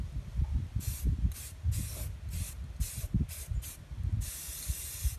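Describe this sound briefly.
Aerosol spray paint can hissing in many short bursts.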